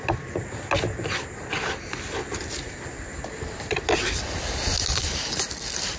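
A few scattered sharp taps and clicks of hand food preparation: bits of chopped green vegetable dropped into a glass bowl and handled on a wooden cutting board, the loudest tap about half a second in.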